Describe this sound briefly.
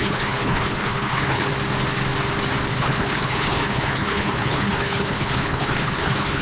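A steady hum and hiss, with two faint clicks from people eating rice and curry by hand off glass plates.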